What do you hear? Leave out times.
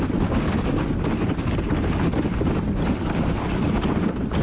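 Sled loaded with elk meat sliding fast down a snowy slope, heard from a camera riding on the sled: a loud, steady rush of snow scraping under the hull and air over the microphone.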